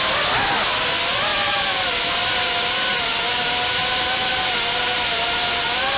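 Brushless motors and propellers of a 3-inch FPV quadcopter whining in flight, picked up by the onboard camera: several close tones from the motors over a propeller hiss, mostly steady in pitch with a dip and rise about half a second in as the throttle changes.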